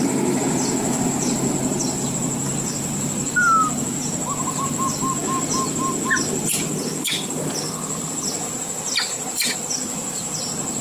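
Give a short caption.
Crickets droning steadily at a high pitch, with faint regular ticks. A few short falling chirps come through at intervals, and sharp clicks break in now and then, louder than the insects.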